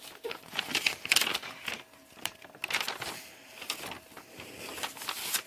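Irregular rustling and crinkling with scattered light clicks and taps, over a faint steady hum.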